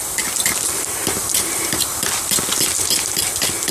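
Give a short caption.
Metal tongs and pliers scraping and tapping through packed casting sand in a steel tray, breaking it away from a freshly poured copper-alloy casting: a run of irregular clicks, scrapes and crumbles.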